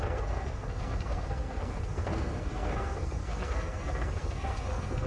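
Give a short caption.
Steam traction engine running as it rolls slowly past, a steady low mechanical rumble.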